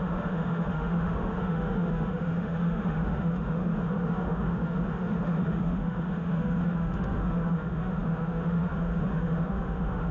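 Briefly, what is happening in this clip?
Steady rushing wind noise on a bicycle-mounted camera's microphone at racing speed, about 25 mph, mixed with the bike's tyre and road noise.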